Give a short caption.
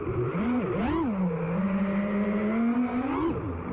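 FPV racing quadcopter's brushless motors and propellers whining, the pitch rising and falling with the throttle.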